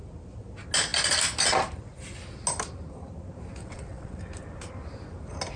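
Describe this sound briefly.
Motorcycle chain riveting tool being worked on the master link of a gold 520 drive chain: irregular metallic clicks and clinks as a wrench turns the tool's press screw to crimp the link's pins one at a time.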